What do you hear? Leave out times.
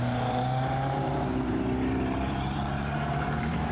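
Several modified car engines running at low, fairly steady revs as cars drive slowly past one after another, their engine notes overlapping.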